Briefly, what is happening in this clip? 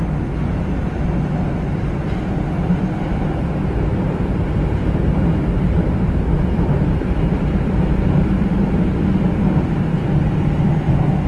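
Nagoya Municipal Subway 2000 series train heard from inside the car, running steadily through the tunnel between stations. There is continuous rolling noise with a strong low hum, over the loud drone of the car's air conditioning.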